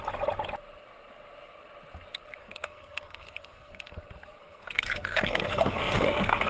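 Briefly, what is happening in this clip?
Water churning and bubbling around a swimmer as heard from underwater, in several long louder stretches during strokes and wall turns, with quieter stretches between them.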